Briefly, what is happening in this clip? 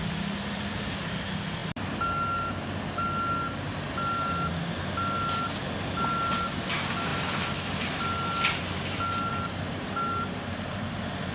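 Heavy diesel engines of a mining front shovel excavator and haul truck running steadily under load.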